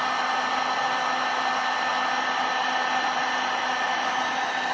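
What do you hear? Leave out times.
Heat gun running steadily: a constant rush of blown air with the steady whine of its fan motor.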